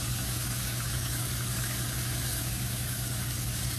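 Pork chops sizzling on a hot stovetop griddle, a steady hiss over a constant low hum. There is one sharp click of the tongs on the griddle near the end.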